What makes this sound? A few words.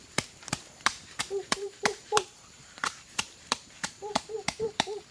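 pestle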